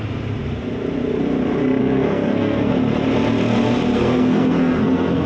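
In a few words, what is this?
vehicle engine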